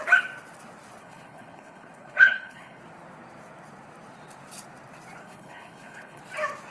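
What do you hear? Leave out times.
Dogs play-fighting, giving short sharp play barks.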